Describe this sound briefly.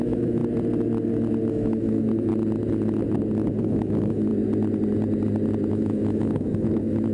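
Sport motorcycle engine running under way, heard from the bike itself.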